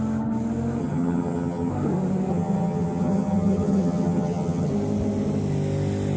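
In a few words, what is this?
car engine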